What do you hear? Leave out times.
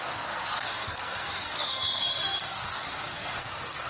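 Busy, echoing hall of a multi-court volleyball tournament: continuous chatter of many voices, with sharp ball hits and short high-pitched squeaks scattered through it.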